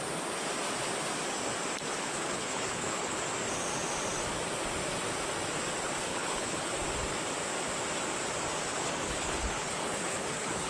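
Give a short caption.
Steak sizzling on a thick black-iron griddle plate over a campfire: a steady frying hiss with a few sharp pops of spattering fat.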